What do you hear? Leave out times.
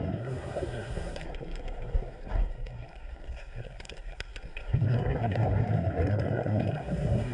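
Scuba diver breathing underwater through a regulator.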